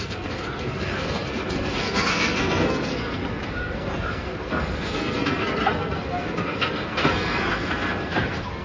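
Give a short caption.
A GREX self-unloading ballast train of hopper cars and a conveyor car rolling slowly past. The steel wheels run on the rails with scattered clicks and clanks.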